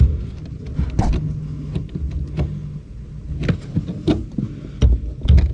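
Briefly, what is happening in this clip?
Hands fitting a replacement brake light switch into the brake pedal bracket under a car's dashboard: irregular plastic and metal clicks, taps and knocks. A steady low hum runs underneath.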